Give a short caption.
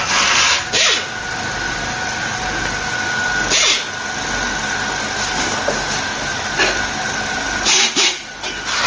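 Scattered sharp clicks and knocks, with a few short rustling bursts, from hands working on a gas water heater's brass valve body and sheet-metal casing, over a steady background hum with a faint high tone.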